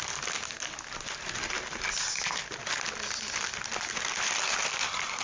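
Clear plastic bag of kerupuk crackers crinkling and rustling as it is handled, a dense, irregular run of crackles.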